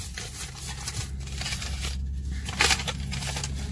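Plastic shopping bag and packaging rustling and crinkling in irregular short bursts as items are rummaged through by hand, over a steady low hum.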